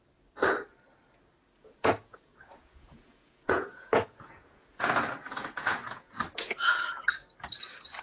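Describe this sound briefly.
Computer keyboard being typed on: a handful of separate key or mouse clicks.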